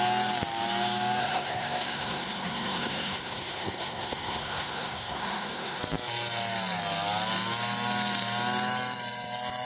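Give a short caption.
Backpack petrol brush cutter running at high speed while cutting grass, its engine pitch wavering up and down with the load.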